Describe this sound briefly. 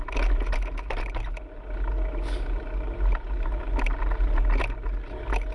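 Continuous travel noise from a GoPro riding fast along a dirt trail: a heavy low rumble of wind and jolting, a steady mechanical drone, and frequent small rattles and clicks from the rough ground.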